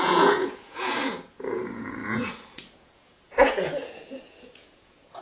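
Two young women laughing hard in loud bursts. A sudden, very loud outburst comes about three and a half seconds in and then trails off.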